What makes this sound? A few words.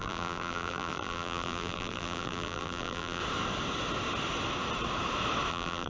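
ocean waves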